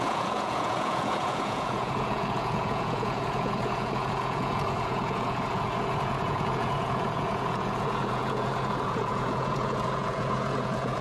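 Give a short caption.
Yamaha 15 hp two-stroke twin outboard idling steadily with its cowl on, its leg in a test barrel of water. It idles pretty smooth, a sign that the freshly tuned ignition timing and carburettor settings have it running in its sweet spot.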